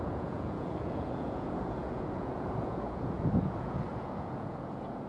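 Outdoor street ambience: a steady wash of distant traffic noise and wind on the microphone, with a brief low buffet about three and a half seconds in.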